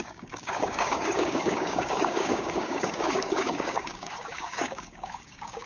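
Water sloshing and splashing in a small tub as a plastic toy elephant is scrubbed and rinsed in it, starting suddenly and getting quieter near the end as water drips off the toy.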